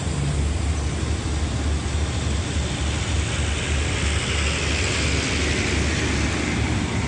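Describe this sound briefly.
Passenger coaches of a departing train rolling past on the rails, a steady low rumble of wheels on track.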